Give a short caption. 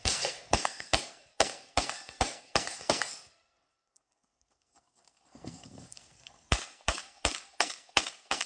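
Rapid handgun fire at a shooting stage.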